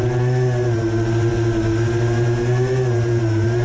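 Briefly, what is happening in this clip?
FPV quadcopter's brushless motors and propellers whining, heard from the quad's own camera, their pitch wavering up and down with the throttle.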